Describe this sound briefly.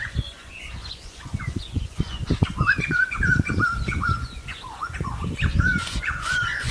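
Several birds chirping and calling throughout, including quick runs of repeated notes.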